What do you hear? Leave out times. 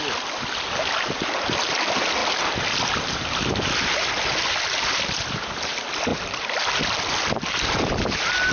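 Wind buffeting the microphone over the rush and splash of choppy water along the hull of a sailing sea kayak under way, with a couple of brief thumps.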